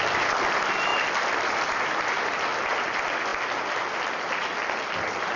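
Audience applauding, starting suddenly and slowly dying down near the end.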